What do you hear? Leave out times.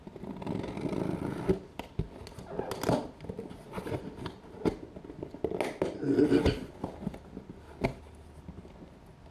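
Cardboard shipping box being opened by hand: picking and scratching at the packing tape, with scattered sharp clicks and several stretches of scraping and tearing as the seam gives way.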